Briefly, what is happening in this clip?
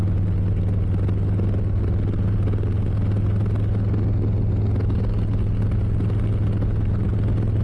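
Harley-Davidson Low Rider S's Milwaukee-Eight V-twin with Cobra slip-on exhausts, running steadily under way as the motorcycle is ridden.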